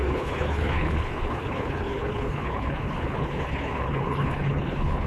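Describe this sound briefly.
Steady low rumble of downtown traffic noise with a few faint steady tones, with no single event standing out.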